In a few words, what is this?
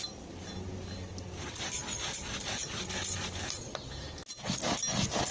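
grinding stone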